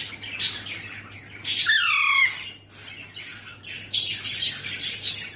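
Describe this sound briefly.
Young Alexandrine parakeet calling.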